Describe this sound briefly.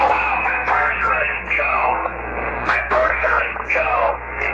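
A man's voice coming through a CB radio's speaker on lower sideband: narrow, thin-sounding speech over a steady low hum, as the other station answers after being handed the channel.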